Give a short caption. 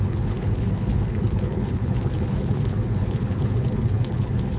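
Steady road and engine noise of a car driving at highway speed, heard as a constant low rumble from inside the cabin.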